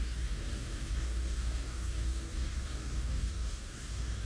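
Steady road traffic on a city avenue: a continuous low rumble of car engines with an even hiss of passing traffic above it.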